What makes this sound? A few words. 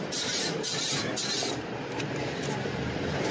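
plastic wrap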